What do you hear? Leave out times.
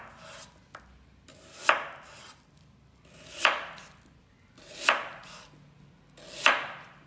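Chef's knife slicing through a halved onion onto a bamboo cutting board.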